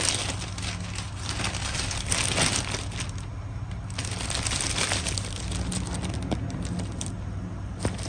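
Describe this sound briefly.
Plastic courier mailer bags handled and pulled open, crinkling and rustling in several stretches, with a few sharp clicks along the way, over a steady low hum.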